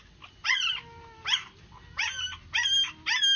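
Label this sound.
puppy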